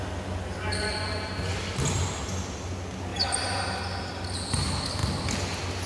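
Sound of an indoor basketball game in a large echoing gym hall: players' voices calling out and a basketball bouncing on the hardwood court a couple of times.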